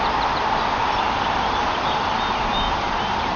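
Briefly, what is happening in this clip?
Outdoor riverside ambience.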